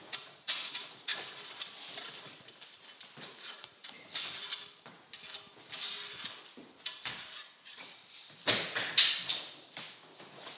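Footsteps shuffling and stepping on a wooden floor as sword fencers move about, a scatter of light knocks, with a louder burst of noise about eight and a half seconds in.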